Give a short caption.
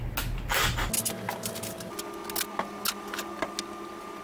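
Metal door hinges and a tool being handled on an OSB panel.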